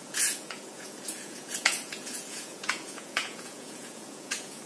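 Handling noise from a homemade castanet of folded cardboard with plastic bottle caps inside: a soft rustle about half a second in, then about half a dozen faint, scattered clicks.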